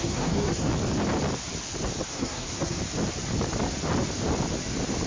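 Heavy rain pouring down in a dense, steady hiss, with wind buffeting the microphone in irregular low gusts.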